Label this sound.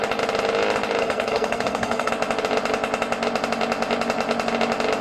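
dirt bike engine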